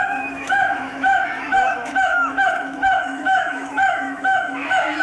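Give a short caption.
An animal calling over and over.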